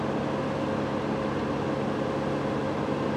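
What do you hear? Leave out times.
MG Midget convertible's engine idling steadily.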